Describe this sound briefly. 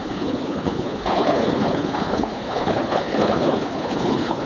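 Stacked plastic crates of glass beer bottles toppling and crashing down: a continuous clatter of crates and clinking, breaking bottles, with louder surges of falling crates, over a thin steady high tone.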